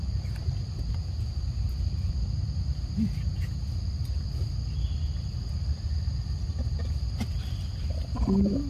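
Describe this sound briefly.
Insects droning steadily in one high tone over a low rumble, with faint scattered clicks.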